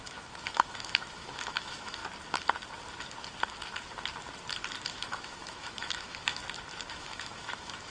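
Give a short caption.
Underwater seabed ambience picked up through a GoPro Hero 3's waterproof housing: a steady hiss with a constant, irregular crackle of sharp clicks.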